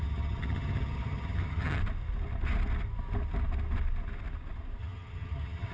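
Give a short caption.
Onboard sound of a Yamaha XT1200Z Super Ténéré being ridden.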